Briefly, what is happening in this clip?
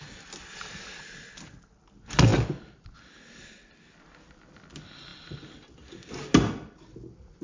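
Cardboard boxes and paper card tags being handled and rummaged through: rustling paper and cardboard.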